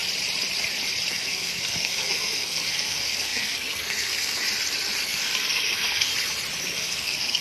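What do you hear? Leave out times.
Steady rush of flowing water, an even hiss with no break.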